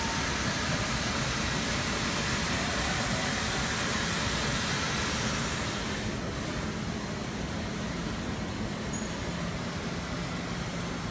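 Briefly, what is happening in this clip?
Paper-mill rewinder running: a loud, steady machine noise with a low hum.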